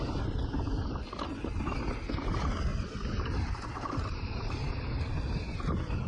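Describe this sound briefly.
Santa Cruz Nomad mountain bike ridden along a rough trail: wind rushing over the camera microphone, with tyres scrabbling and the bike rattling in short, irregular knocks.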